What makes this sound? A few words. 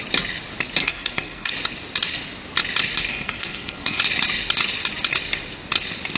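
paintball gun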